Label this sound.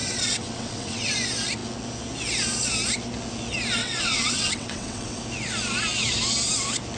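nail drill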